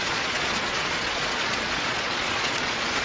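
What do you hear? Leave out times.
Steady rain on a surface: an even hiss with scattered ticks of single drops.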